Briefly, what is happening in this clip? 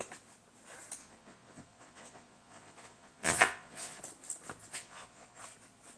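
Stiff plastic blister packaging being cut open and handled: irregular crinkling and clicking.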